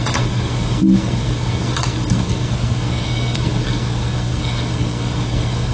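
A few sparse computer keyboard and mouse clicks over a low steady hum, with one short low hum-like sound about half a second in.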